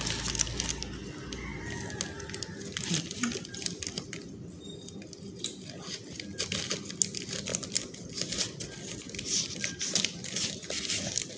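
Plastic courier mailer bag crinkling and crackling as it is handled and cut open along its top edge with scissors, in irregular sharp snaps and rustles.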